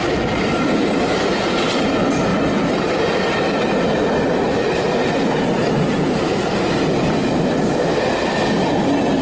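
Steady, loud wheel-on-rail noise of a train of Pullman coaches running past.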